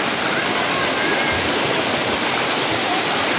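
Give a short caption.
Small waterfall: shallow water rushing steadily down sloping rock slabs in white cascades.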